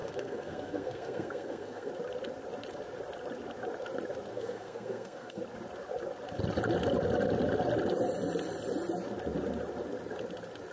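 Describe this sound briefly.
Scuba diver breathing through a regulator underwater.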